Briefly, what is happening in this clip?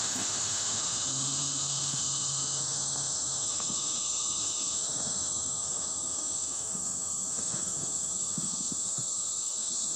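Steady high-pitched chorus of insects, with a couple of faint clicks.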